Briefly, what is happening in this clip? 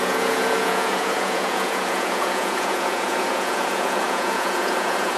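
Steady background of aquarium water bubbling and running, with a faint hum of equipment.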